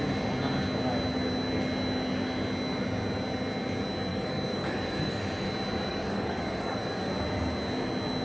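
Steady machinery noise: an even hiss and rumble with a constant high whine and a low hum that drops away in the middle and comes back about seven and a half seconds in.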